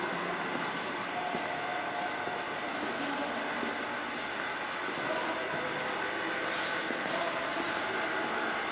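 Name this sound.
background noise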